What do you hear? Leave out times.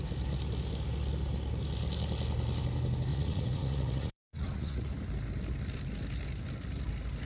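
The four Wright Cyclone radial engines of a B-17G Flying Fortress drone steadily as it flies low past.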